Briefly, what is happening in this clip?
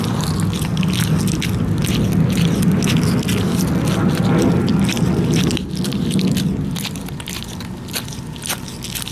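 Pembroke Welsh Corgi puppy chewing and gnawing a dried catfish-skin chew, with many small crunches and clicks.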